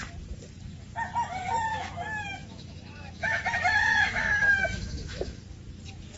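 A rooster crowing twice, each crow about a second and a half long, over a low steady rumble.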